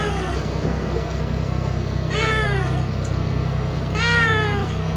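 Tabby kitten meowing three times, about two seconds apart, each meow rising then falling in pitch. A steady low hum runs underneath.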